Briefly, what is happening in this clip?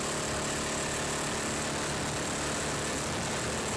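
Off-road buggy's engine running hard under throttle as it is driven over rough grass. The revs rise and fall.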